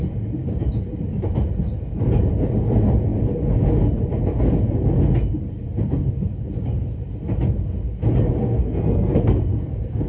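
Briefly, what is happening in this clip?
Nagano Electric Railway 1000 series (ex-Odakyu 10000 series HiSE Romancecar) electric train running, heard from inside the passenger cabin: a steady low rumble with irregular clicks of the wheels over rail joints.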